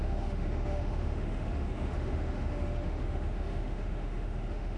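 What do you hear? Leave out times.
Semi truck's diesel engine running steadily, its pitch holding level throughout.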